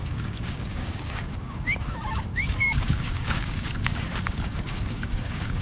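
A Staffordshire bull terrier on the move, heard from a camera strapped to its back: rhythmic pawsteps and rustling through leaf-littered grass over a steady rumble of body movement. A few short bird chirps come about one and a half to two and a half seconds in.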